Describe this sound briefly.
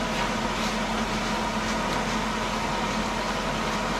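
Steady mechanical hum, like a fan or motor running, with a few faint clicks and knocks.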